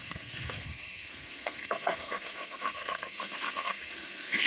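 Halved tomatoes being rubbed down a plastic box grater into a steel bowl: wet, squelching rasps with a few sharp ticks, and a brief louder scrape near the end. Insects chirr steadily behind it.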